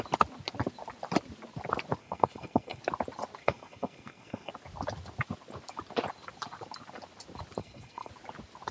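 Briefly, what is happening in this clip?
Horses' hooves clip-clopping on the trail, a steady uneven patter of footfalls from the ride.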